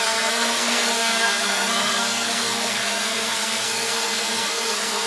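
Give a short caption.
MJX Bugs 3 quadcopter's brushless motors and propellers buzzing steadily as it hovers, a high whir over a hiss.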